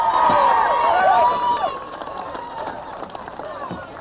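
Crowd in the stands cheering and yelling, many high voices overlapping. It is loudest over the first two seconds, then dies down.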